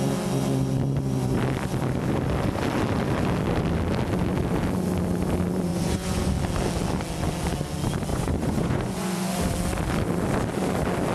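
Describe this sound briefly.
Quadcopter drone's electric motors and propellers buzzing steadily, heard up close from the drone itself. The pitch steps and glides several times as it manoeuvres, with wind rushing over the microphone.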